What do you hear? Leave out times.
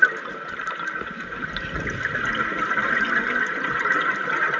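Scuba regulator breathing underwater.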